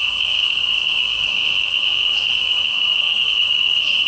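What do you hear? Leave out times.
A steady, unbroken high chorus of insects.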